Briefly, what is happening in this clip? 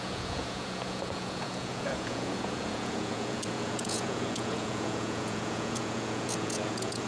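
Metal clicks and jingling of handcuffs and keys as a suspect is cuffed and searched, in short clusters, over a steady low hum.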